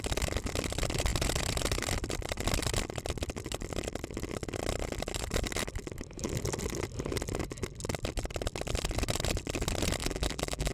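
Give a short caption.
Wind buffeting the camera microphone and a mountain bike's tyres rumbling and rattling over a gravel track on a fast downhill run.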